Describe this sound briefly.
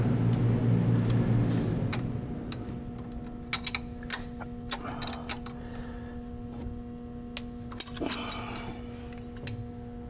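Scattered metal clicks and clinks of hand tools working on the valve train of a Paccar MX-13 diesel during a valve adjustment, over a steady hum.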